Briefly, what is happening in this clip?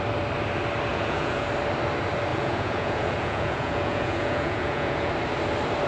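Jet airliner engines running at taxi idle: a steady rushing noise with a constant whine.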